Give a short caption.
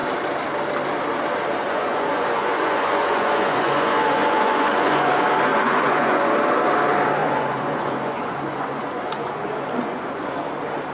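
A road vehicle passing on a city street.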